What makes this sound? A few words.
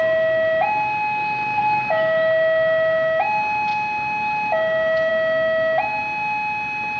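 warning alarm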